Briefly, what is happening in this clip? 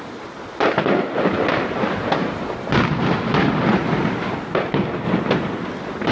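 A distant fireworks display, with aerial shells bursting in quick succession.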